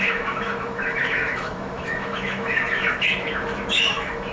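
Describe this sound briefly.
Pet budgerigars chattering, a running string of short chirps and squawks, over a faint steady hum.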